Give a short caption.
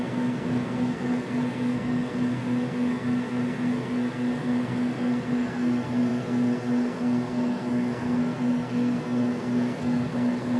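Cabin noise of an American Airlines MD-80 climbing out.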